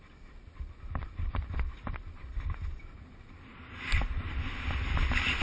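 Mountain bike descending a forest trail: a low rumble of tyres on dirt and wind on the microphone, with sharp knocks and rattles as it hits bumps. From about four seconds in, a louder hiss of tyres running over loose gravel takes over.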